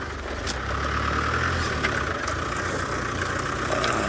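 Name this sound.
vehicle engine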